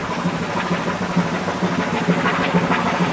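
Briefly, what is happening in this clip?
A ship's engine running with a steady low hum, under an even hiss of wind and sea.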